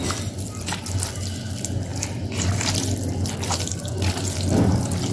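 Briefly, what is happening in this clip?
Hands squishing and kneading raw chicken pieces in yogurt and spice paste in a plastic bowl: irregular wet squelches and smacks, with a steady low hum underneath.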